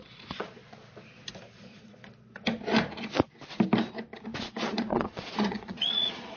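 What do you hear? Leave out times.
Metal tools clicking and scraping as a toilet's braided supply line is tightened at the shutoff valve.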